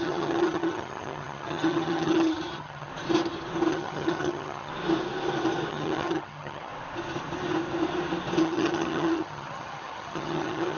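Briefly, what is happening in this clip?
Wood lathe running while a hand-held gouge cuts a spinning wooden spindle, peeling off curls of shavings.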